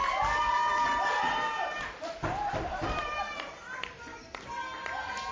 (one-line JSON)
{"title": "amsterdam, marnixstraat, melkweg cafe", "date": "2010-07-10 19:19:00", "description": "at the melkweg cafe in the afternoon, watching the soccer wm quarterfinal with a group of dutch fans - goalscreams\ncity scapes international - social ambiences and topographic field recordings", "latitude": "52.36", "longitude": "4.88", "altitude": "-1", "timezone": "Europe/Amsterdam"}